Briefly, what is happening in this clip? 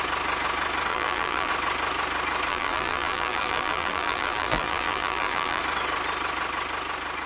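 A motor runs steadily with a thin whine, with a couple of faint clicks.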